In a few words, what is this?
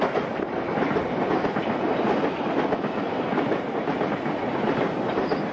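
train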